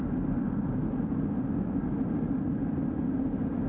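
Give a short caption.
Underground metro train approaching through the tunnel: a steady low rumble that grows louder.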